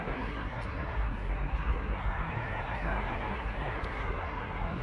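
Steady rumble of urban traffic, an even background noise with no distinct events.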